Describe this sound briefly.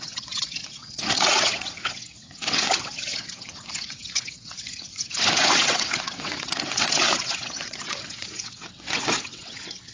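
Water sloshing, splashing and trickling as live fish fry are scooped by hand out of a wet net of fish.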